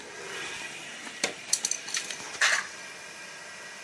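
A few short, light clicks and knocks, about one and a half seconds in and again near the three-second mark, from handling as the phone is moved back from the boiler, over a faint steady hum.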